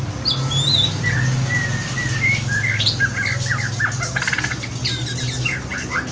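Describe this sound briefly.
Oriental magpie-robin (kacer) singing a varied string of whistles, chirps and quick trills.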